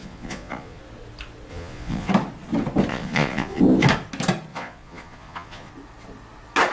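Plastic clicks, knocks and rattles as the plastic wiring cover in a Renault Mégane's windscreen cowl is handled and pried loose: a cluster of knocks in the middle and a short rattle near the end.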